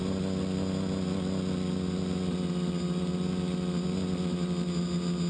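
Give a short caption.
Quadcopter's electric motors and propellers running, heard from the GoPro mounted on the airframe: a loud, steady buzzing hum whose pitch rises and falls a little with the throttle.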